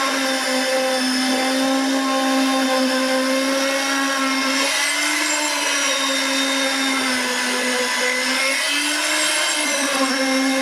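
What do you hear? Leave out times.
Concrete needle (poker) vibrator running in fresh concrete.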